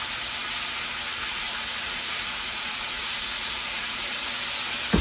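Sliced onions and bell peppers sizzling steadily in a frying pan, with a single low thump near the end.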